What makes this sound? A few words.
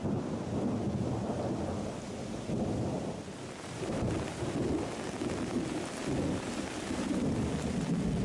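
thunderstorm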